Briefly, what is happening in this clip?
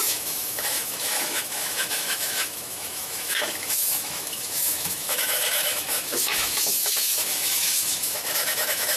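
Graphite pencils scratching on paper.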